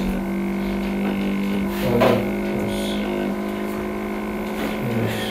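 Steady low electrical hum over faint room tone, with a brief faint knock about two seconds in.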